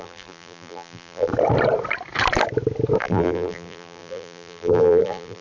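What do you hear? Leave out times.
Water sloshing and gurgling around an underwater camera, in irregular bursts, over a faint steady hum.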